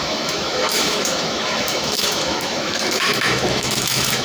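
A few light clicks and taps from a plastic makeup palette and brush being handled, with two sharp clicks close together past the middle.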